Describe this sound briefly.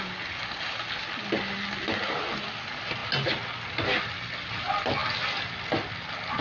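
Corned beef, onion and garlic sizzling in hot oil in a nonstick frying pan.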